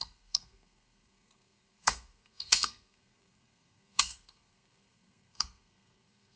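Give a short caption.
Computer keyboard typing: single sharp keystrokes and short quick runs of keys.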